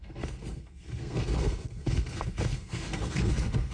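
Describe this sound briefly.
A person biting into and chewing a soft-bun sandwich with their mouth close to the microphone: irregular wet mouth and chewing noises.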